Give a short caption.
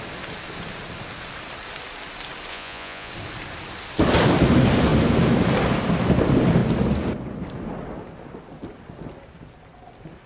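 A thunderstorm.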